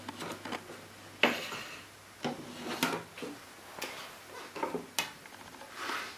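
Handling noise on a portable wind-up gramophone after the record has stopped: irregular clicks, knocks and short scrapes of wood and metal parts, the sharpest knock about one and a half seconds in.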